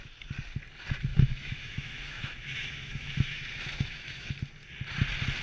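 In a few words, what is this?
skis on snow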